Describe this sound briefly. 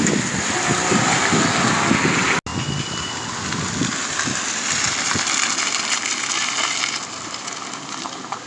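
Outdoor noise through a phone microphone.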